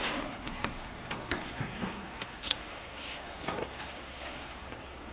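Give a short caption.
Power cables being handled and routed in the back of a PC case: scattered light clicks and taps of cable connectors and plastic.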